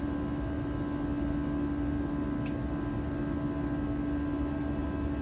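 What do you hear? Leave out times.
Cabin noise of an Airbus A320 climbing after takeoff, heard from a seat inside the cabin: a steady low rumble of engines and airflow with a steady hum and several fainter even tones above it.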